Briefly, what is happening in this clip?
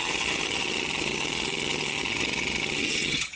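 Shindaiwa 23cc two-stroke brush-cutter engine pull-started.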